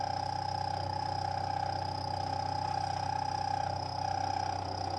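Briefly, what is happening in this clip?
Milling machine spindle running.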